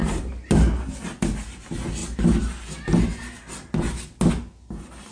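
Writing and handling noises on a desk: a string of irregular knocks and rubs, roughly one every half second to second.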